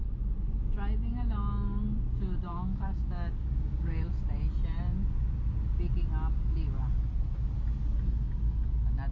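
Steady low rumble of a car's cabin noise while driving on a wet road. Indistinct voices talk inside the car over it during the first half.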